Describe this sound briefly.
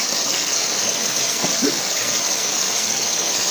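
Steady, even hiss of water, unbroken throughout, from rain or flowing river water.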